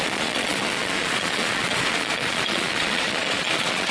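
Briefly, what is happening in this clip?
Rain falling steadily, with irregular drops tapping sharply on the wooden balcony ledge.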